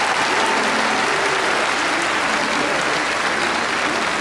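Huge open-air festival crowd applauding and cheering, with scattered shouts in the mass of clapping, easing off slightly toward the end.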